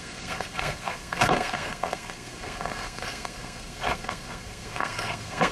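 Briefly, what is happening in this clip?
A knife sawing through a bagel's crust on a wooden cutting board.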